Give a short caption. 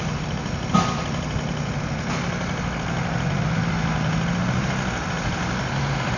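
Diesel engine of a hi-rail maintenance truck running at low speed.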